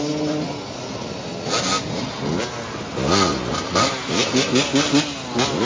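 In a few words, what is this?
motorcycle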